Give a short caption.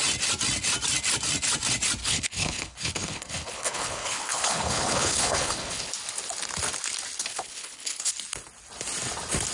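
Hand saw cutting through birch trunks in quick, even back-and-forth strokes, with breaks between bouts of cutting.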